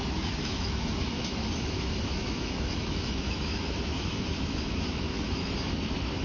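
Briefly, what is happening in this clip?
Long double-rake freight train of open wagons rolling past, with a steady, even noise of steel wheels running over the rails.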